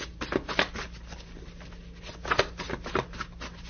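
A deck of tarot reading cards being shuffled by hand: quick flurries of flicking card clicks, busiest about half a second in and again around three seconds.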